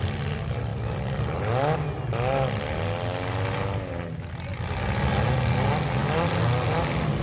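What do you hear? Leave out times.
Many midsize demolition derby cars' engines running and revving together, their pitch rising and falling over and over as the cars accelerate, push and back up.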